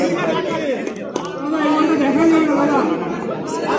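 Background chatter of many people talking at once, with no single voice standing out.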